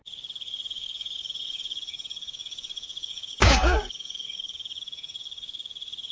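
Crickets chirping steadily at night, with a single gunshot about three and a half seconds in.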